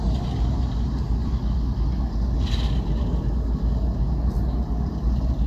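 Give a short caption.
BR class 08 diesel shunter's English Electric six-cylinder engine running with a steady low rumble as the locomotive moves slowly away along the track.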